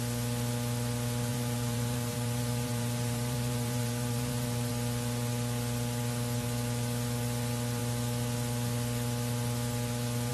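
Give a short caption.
Steady low electrical hum with a constant hiss over it, unchanging throughout.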